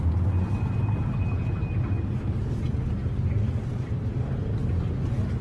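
Steady low engine-like rumble, with a metal spatula scraping and clicking against a steel street-food griddle now and then. A brief thin high whine sounds about half a second in.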